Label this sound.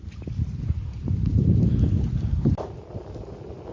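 wind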